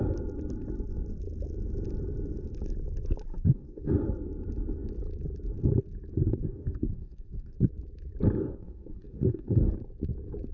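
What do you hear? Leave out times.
Underwater ambience heard through a diving camera's housing: water gurgling and sloshing over a low rumble, with irregular knocks and clicks from the spearfisher's movements and gear.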